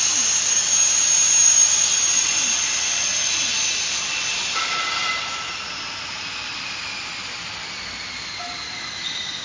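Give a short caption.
Laser cutting machine's fans and motors running.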